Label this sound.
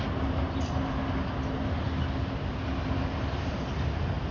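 freight train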